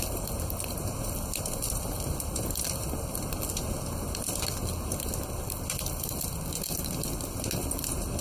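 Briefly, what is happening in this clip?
Wood fire crackling, with irregular sharp clicks and snaps over a steady low rumble.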